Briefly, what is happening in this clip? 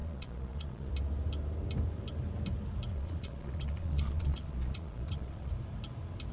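Car cabin sound while driving in heavy rain.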